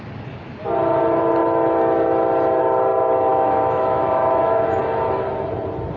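Amtrak locomotive's air horn sounding one long, steady blast of about five seconds. It comes in suddenly about half a second in and fades away: the warning for the grade crossing as the train approaches.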